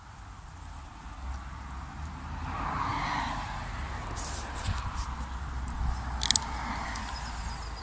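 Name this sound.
road traffic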